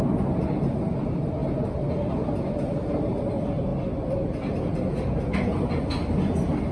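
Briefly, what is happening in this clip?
London Underground 1972 Stock train running through a tunnel, heard from inside the carriage.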